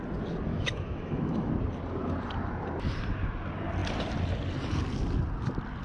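Wind buffeting the microphone over a steady low engine-like drone, with a couple of light clicks.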